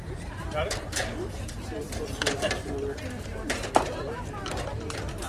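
Indistinct chatter of people talking near the microphone, with a few sharp pops or clicks, the loudest about three and a half seconds in.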